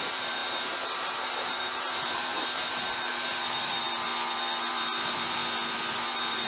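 Teande 2300 electric pressure washer running steadily, its motor-and-pump hum under the hiss of the water spray as it rinses foam soap off a car. The unit falls short of its rated pressure and flow, leaving too little rinsing power to clear thick foam easily.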